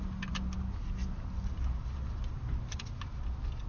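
Scattered light clicks and taps of hands and tools handling parts in a car's engine bay, with a small cluster of clicks about three seconds in, over a steady low rumble.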